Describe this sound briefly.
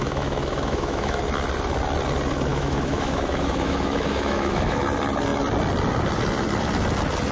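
Eurocopter AS350B2 helicopter's turboshaft engine and rotor running on the ground, with a steady low hum and a high turbine whine.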